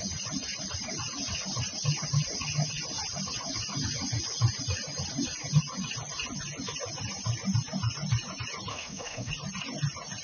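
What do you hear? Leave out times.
HighTex 71008S heavy-duty pattern sewing machine stitching through thick nylon webbing, a fast run of low thuds from the needle, under a steady hiss of compressed air from the needle-cooler nozzle blowing on the needle.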